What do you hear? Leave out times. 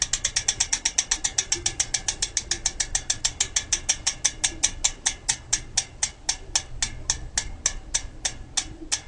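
Freehub ratchet of a 3T Accelero 40 Pro rear hub clicking as the wheel freewheels and spins down. It starts as a fast continuous buzz.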